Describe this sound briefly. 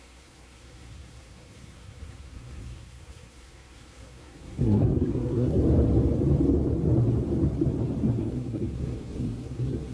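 Rain falling steadily.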